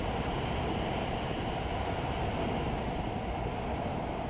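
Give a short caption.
E7 series Shinkansen train pulling out and accelerating away. A steady rush of running and motor noise grows louder as it gathers speed.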